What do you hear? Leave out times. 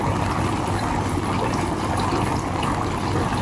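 Water from a large aquarium's filter return splashing and trickling steadily into the tank, over a steady low hum.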